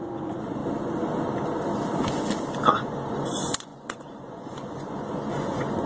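A person biting and chewing a crisp apple slice, with quiet crunching and a few sharp clicks, the loudest about two and a half to three and a half seconds in, over a steady hum inside a car cabin.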